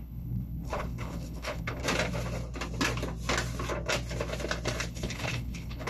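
A sheet of paper rustling and crinkling in the hands as it is folded up, with irregular sharp crackles starting about a second in.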